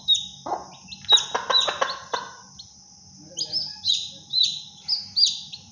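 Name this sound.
chicks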